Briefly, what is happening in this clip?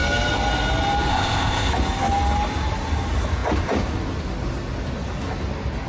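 Hiroden low-floor articulated tram accelerating away.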